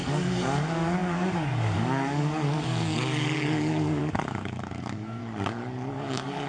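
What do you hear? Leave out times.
Mitsubishi Lancer Evolution rally car's turbocharged four-cylinder engine at high revs, its pitch repeatedly dropping and climbing again with gear changes and throttle lifts.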